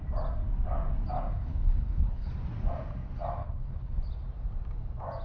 a backyard on Pooley St